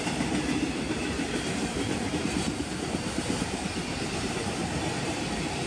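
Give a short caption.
Freight train of autorack cars rolling past at close range: steel wheels running on the rails with a steady, loud rolling noise and clatter that goes on without a break.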